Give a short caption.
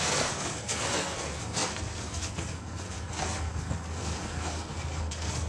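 Heavy brown moving paper pad being crumpled and crinkled by hand.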